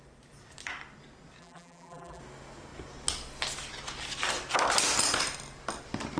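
Sheets of paper and clear PVC plastic rustling and sliding as they are handled on a workbench, with a sharp click about a second in and a few knocks, the loudest near the end.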